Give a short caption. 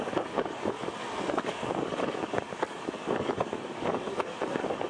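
Steady rushing noise with a dense, rapid clatter from a fast-moving Indian Railways train, heard from aboard: wheels running on the rails, with wind.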